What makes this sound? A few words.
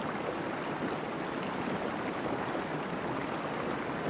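river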